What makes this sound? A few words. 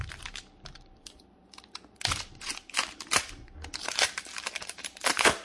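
card pack wrapper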